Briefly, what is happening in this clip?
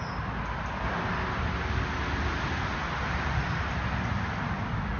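Steady low outdoor background rumble.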